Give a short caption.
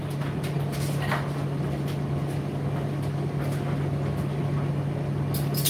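Indesit IDC8T3 condenser tumble dryer running.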